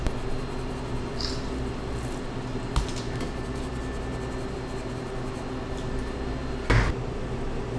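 Kitchen work noises over a steady machine hum: some clatter at the start, then two sharp knocks about four seconds apart, the second one louder.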